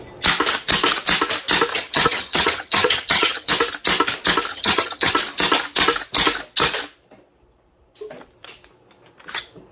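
3D-printed semi-automatic HPA (high-pressure air) foam-dart blaster, the Whale Shark prototype, firing darts in quick succession, about three shots a second for some six seconds. The shots stop about seven seconds in, with the magazine nearly emptied.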